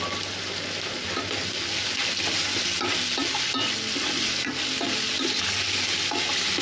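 Chopped peppers frying in an onion and garlic sofrito with a steady sizzle, while a spoon stirs them around a metal pot, scraping and tapping against it several times a second.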